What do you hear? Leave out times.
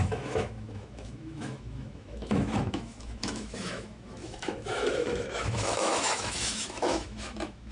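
Cardboard box and styrofoam packaging being handled: irregular rustling, scraping and rubbing as the box is opened and the foam tray handled.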